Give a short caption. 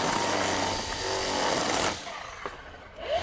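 String trimmer running, its line cutting grass along a concrete patio edge and a house wall.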